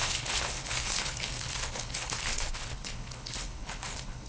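Plastic mailing bag crinkling and crackling as it is pulled and picked at by hand, hard to tear open; the crinkles grow fainter near the end.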